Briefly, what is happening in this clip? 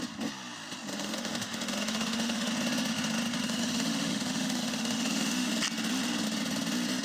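KTM 300 XC-W two-stroke single-cylinder dirt bike engine running under load, its pitch rising and falling as the throttle is worked.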